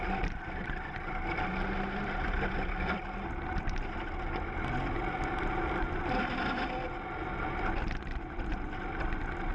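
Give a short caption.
Axial SCX10 Deadbolt RC crawler driving, its electric motor and drivetrain gears whining steadily over tyre and chassis noise, recorded on board.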